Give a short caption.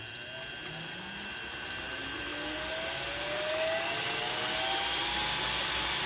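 Metal lathe starting up.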